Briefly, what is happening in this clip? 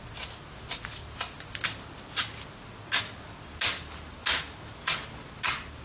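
Metal hoe blade chopping into hard soil.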